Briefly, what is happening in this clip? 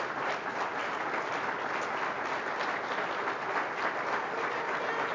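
Audience applauding steadily, the dense patter of many hands clapping at once.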